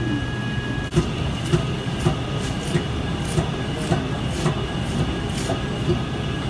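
Steady machinery hum in a butcher's meat room, with light sharp clicks coming about twice a second from about a second in, as a stuffed sausage rope is twisted into links.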